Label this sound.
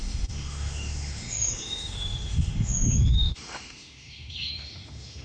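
bird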